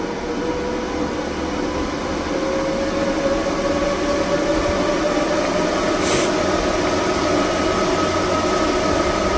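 All-in-one solar inverter's cooling fans speeding up under a 5,000-watt load: a steady whoosh with a hum whose pitch rises slowly as it grows louder. A short hiss about six seconds in.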